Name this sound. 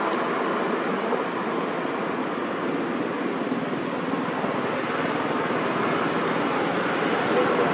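ambient noise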